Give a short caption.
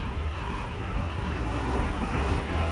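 A truck's engine running as it drives along the road, with steady road noise.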